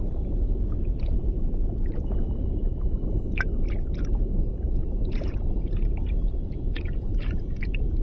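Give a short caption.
Underwater ambience on a coral reef: a steady low rumble with scattered short clicks and crackles.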